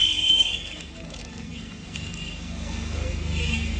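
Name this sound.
vehicle engine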